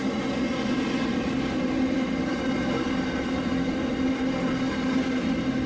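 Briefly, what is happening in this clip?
Train running steadily, a continuous drone made of several steady tones.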